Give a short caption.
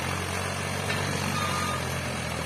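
New Holland 3630 tractor's three-cylinder diesel engine lugging under heavy load as it drags two loaded sugarcane trolleys through mud.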